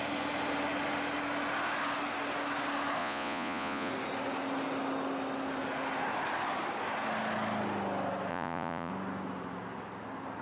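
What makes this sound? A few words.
truck engine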